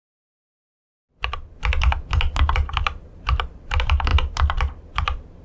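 Mechanical keyboard typing: after about a second and a half of silence, keystrokes come in quick, uneven runs of sharp clicks, ending on one louder stroke near the end.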